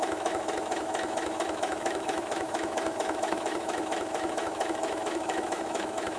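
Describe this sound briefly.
Janome Decor Computer DC3050 sewing machine running steadily at a fairly high speed, the needle stitching rapidly through a thick quilt sandwich in free-motion quilting.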